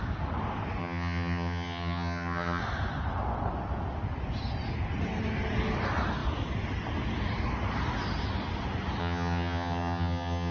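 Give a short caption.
Multi-lane highway traffic.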